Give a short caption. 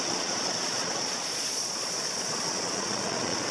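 Black Sea surf breaking and washing up over the sand at the water's edge: a steady, continuous rush of water, with a steady high hiss over it.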